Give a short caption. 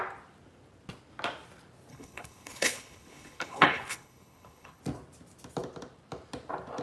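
Ceramic pieces being picked up and set down on a table: a string of sharp knocks and clinks.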